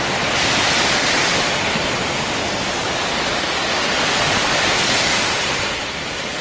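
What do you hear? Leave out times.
Small Baltic Sea waves breaking and washing up a sandy beach.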